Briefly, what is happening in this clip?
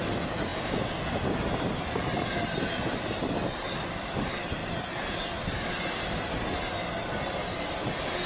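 Empty intermodal spine and flat cars of a Union Pacific freight train rolling past, their wheels running on the rails with a steady, loud rumble.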